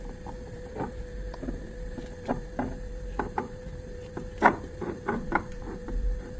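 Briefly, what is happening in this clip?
Glass spice jars with plastic lids being handled on a cabinet shelf: a run of light clinks and taps, irregular and scattered, over a faint steady hum.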